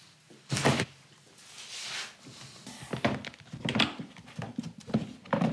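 A loud thunk about half a second in, then a brief rustle and a run of short knocks and clicks as a briefcase on a table is handled and its flap worked open.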